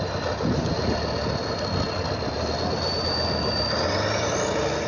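Tatra 815 6x6 trial truck's diesel engine working steadily under load as the truck climbs a dirt slope, with a high whine over it that holds one pitch and then rises sharply over the last second or so.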